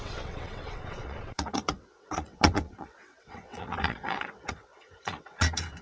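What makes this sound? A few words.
handling noise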